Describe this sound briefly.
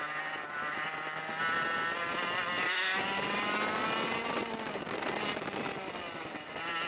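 Onboard sound of a racing kart's 100cc two-stroke engine revving hard, its pitch rising along the straights and falling as the driver lifts for corners.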